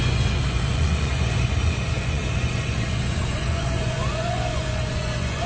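Helicopter in flight, a loud steady drone of rotor and engine. Faint voices come through over it from about three seconds in.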